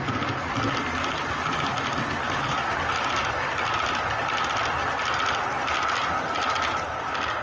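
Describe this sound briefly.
Model train, a diesel locomotive pulling boxcars, rolling past on the layout track.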